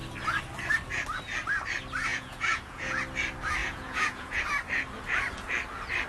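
Ducks quacking in a rapid, continuous series of short calls, about three a second.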